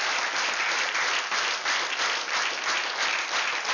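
Large audience applauding loudly at the close of a speech.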